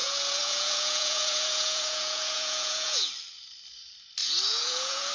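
Hitachi G10B2 100 V angle grinder running with no load: its motor whine rises as it spins up and then holds steady. About two and a half seconds in it is switched off and its brake stops it in a fraction of a second. About a second later it is switched on again and spins back up.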